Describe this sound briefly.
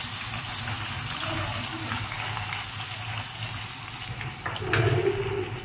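Freshly added sliced red onions sizzling in hot oil in a wok. The hiss starts loud and fades steadily.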